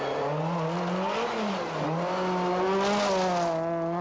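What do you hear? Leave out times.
Skoda Felicia Kit Car rally engine at high revs, its pitch climbing, dipping and climbing again as the car accelerates past.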